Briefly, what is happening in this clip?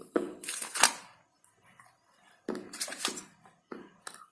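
Close-up crunching and cracking of dry clay and slate pieces being bitten and chewed, in about four short bursts with quiet gaps.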